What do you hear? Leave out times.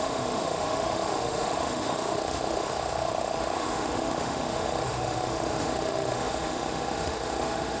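Small engine of a Wolf-Garten ride-on garden tractor, used as a snow plough, running steadily.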